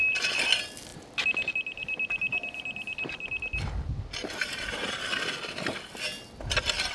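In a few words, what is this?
laser level receiver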